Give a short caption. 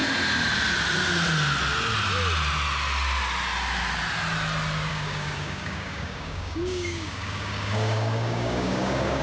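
Nissan 350Z's 3.5-litre V6 making two full-throttle pulls on a chassis dyno during tuning.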